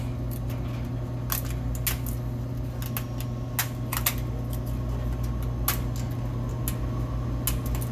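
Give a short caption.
Scattered small clicks and taps of selection labels being pried out, flipped and pushed back into the front label strip of a Crane vending machine candy tray, over a steady low hum.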